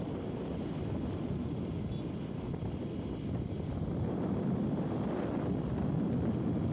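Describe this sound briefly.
Motorcycle on the move.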